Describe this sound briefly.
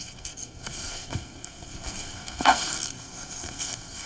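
Handwriting.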